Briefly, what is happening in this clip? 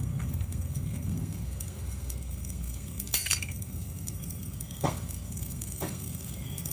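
Food sizzling in a hot kadai over a wood-twig fire, with scattered sharp metal clinks and knocks of a spatula against the pan.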